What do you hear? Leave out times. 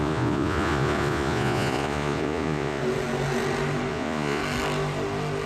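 Monster truck's supercharged V8 engine revving hard.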